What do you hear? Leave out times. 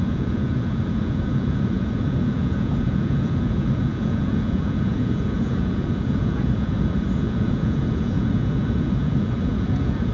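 Steady cabin noise inside a Boeing 737-800 on descent: a deep, even rumble of airflow and its CFM56-7B turbofan engines, heard from a window seat by the wing, with a few faint steady tones above it.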